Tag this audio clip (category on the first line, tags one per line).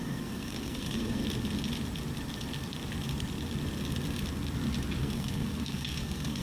Soundscapes > Nature
weather-data
natural-soundscape